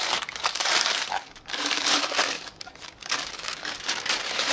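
Parchment paper crinkling and rustling in several bursts as gloved hands unwrap it from a hot bottle.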